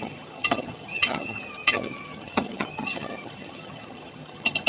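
Metal ladle stirring thick curry in a metal pot, knocking and scraping against the pot's sides with a ringing clink. A few separate knocks come first, then a quick run of about six taps near the end.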